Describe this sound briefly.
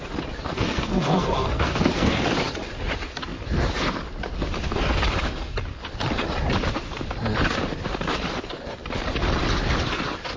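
Skis sliding and scraping through heavy, rained-on snow in an uneven rhythm of strokes, with wind buffeting the microphone.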